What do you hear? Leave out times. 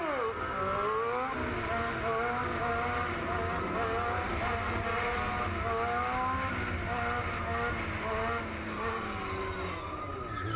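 Motorcycle engines revving up and down through the gears, with wind noise over the microphone.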